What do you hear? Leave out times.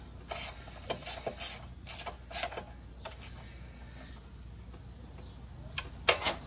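Socket ratchet clicking in short, irregular bursts as the 12 mm fork pinch bolts of a Honda GL1500 Goldwing's front axle clamp are backed out, with a few louder metallic clacks.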